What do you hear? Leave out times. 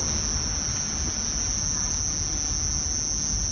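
Cicadas droning steadily, a continuous high-pitched buzz.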